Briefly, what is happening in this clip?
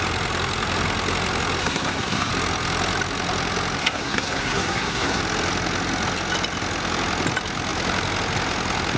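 Small vintage grey Ferguson tractor's engine running steadily under load while it pulls a two-furrow mounted plough through stubble.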